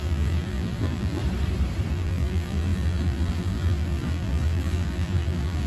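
Freight train hopper cars rolling past on the rails: a steady, deep rumble of steel wheels on track.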